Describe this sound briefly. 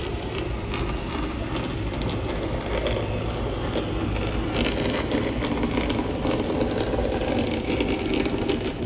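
HOe narrow-gauge model train running.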